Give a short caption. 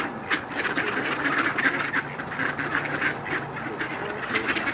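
A close-packed flock of mallards with green-winged teal among them, quacking and chattering without pause, many calls overlapping.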